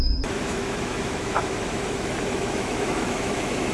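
A high tone from the intro ends about half a second in, then a steady hiss with a faint low hum takes over, with one small tick in the middle.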